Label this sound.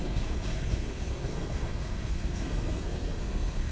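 freight train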